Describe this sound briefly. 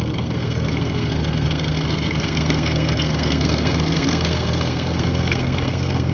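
Diesel engine of a BMP-1 tracked infantry fighting vehicle running under way with a steady deep drone.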